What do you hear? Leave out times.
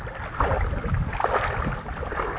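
Footsteps wading through shallow water: irregular splashing and swishing as legs push through it, over a low wind rumble on the microphone.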